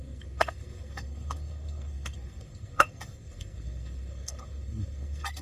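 Eating utensils clicking against plates and bowls as people eat: scattered sharp clicks, the loudest about two and a half seconds in and a quick run of them near the end.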